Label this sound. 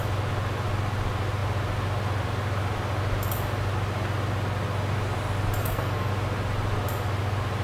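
hum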